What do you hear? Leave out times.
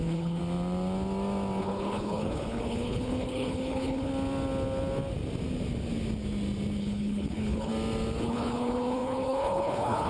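Motorcycle engine under hard acceleration on a racetrack, its note climbing and dropping suddenly at each upshift.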